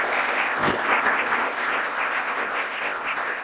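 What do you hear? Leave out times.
Audience applauding.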